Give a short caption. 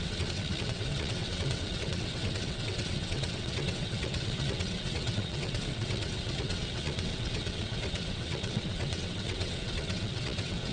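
Running noise of the 1910 Swedish SJ E2 steam locomotive heard from inside its cab under way, wheels running on the rails.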